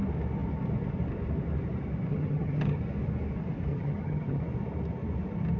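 Car engine and road rumble heard from inside the cabin while driving, low and steady, with a single brief knock a little past the middle.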